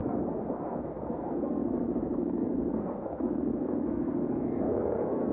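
Dense, muffled rumbling noise that swells and dips every second or two, with no separate shots standing out.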